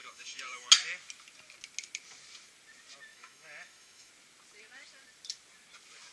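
Sharp metallic clicks and clinks of zipline gear, a pulley trolley and carabiners on the steel cable. The loudest comes about a second in and smaller ones follow, with faint voices talking in between.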